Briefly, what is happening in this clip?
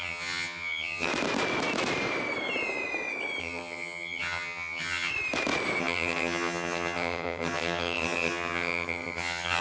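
Fireworks display: a dense run of bangs and crackling bursts, overlaid throughout by many short falling whistles from whistling fireworks.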